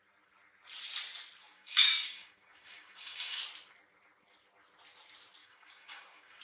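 Thin plastic bread bag crinkling and rustling in irregular bursts as soft bread is handled and pulled out of it, loudest about two seconds in.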